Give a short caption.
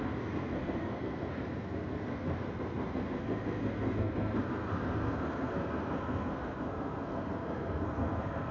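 Passenger train running along the track, heard from inside the carriage: a steady noise of wheels on rails with a faint steady whine.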